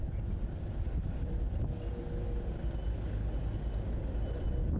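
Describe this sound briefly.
Rumble of a ploughing engine at work with wind buffeting the microphone.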